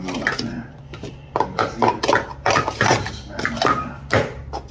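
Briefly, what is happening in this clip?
Hard plastic speed-stacking cups clacking as they are stacked up and slid back down on a mat in a speed-stacking cycle.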